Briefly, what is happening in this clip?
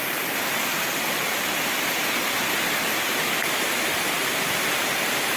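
The Nikhaloy waterfall: a steady, even rush of falling water that slowly grows a little louder.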